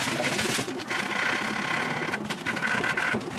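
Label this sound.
sanding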